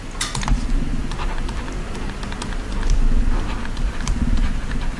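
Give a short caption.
Stylus on a tablet screen during handwriting.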